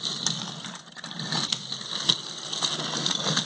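Trackmaster push-along Gordon toy engine and tender pushed by hand along curved wooden railway track, the wheels rolling with a continuous clicking rattle.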